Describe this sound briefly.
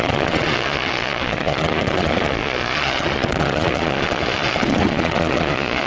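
Fireworks display firing a dense, continuous barrage of aerial shell bursts and crackle, with no break.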